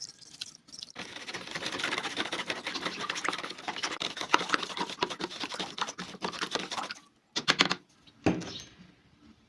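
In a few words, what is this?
rust scraping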